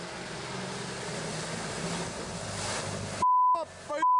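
UAZ-469 fording a river, its engine running under load and water rushing and splashing around it, the noise building. About three and a half seconds in, two loud censor bleeps of one steady pitch cut over it, a short one then a longer one, with a snatch of a voice between them.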